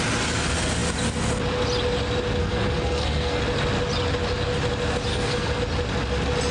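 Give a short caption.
Steady low rumble of idling truck engines and street noise, with a constant droning tone over it.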